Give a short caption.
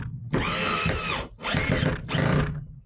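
Cordless drill driving a Phillips wood screw through a metal bottle opener into a wooden board. The trigger is pulled in a series of short, loud bursts.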